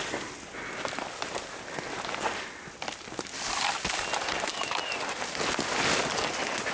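Dense undergrowth rustling and crackling as someone pushes through brush on foot, with twigs snapping and leaves brushing past.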